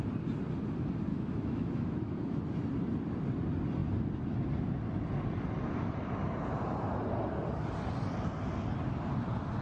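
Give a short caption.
Freight train cars rolling across a steel truss railway bridge: a steady low rumble with no clear rhythm.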